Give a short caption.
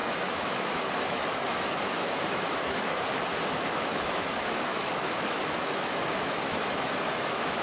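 Steady rush of a river running over stones and riffles.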